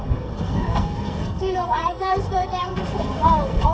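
Children's voices talking and calling out in short bursts, over a steady low rumble.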